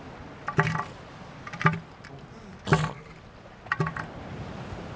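Northern elephant seal calling: five pulsing bursts about a second apart, each a rapid train of pulses.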